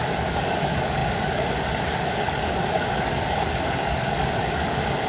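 Steady, even rushing of water, with no individual drops or splashes standing out.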